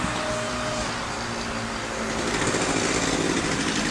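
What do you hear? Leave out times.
Steady droning hum of a motor that shifts slightly in pitch, with wind rumbling on the microphone.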